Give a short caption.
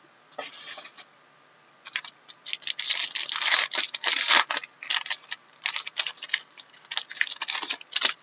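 Plastic shrink wrap and a sealed trading-card pack being handled and torn open by hand.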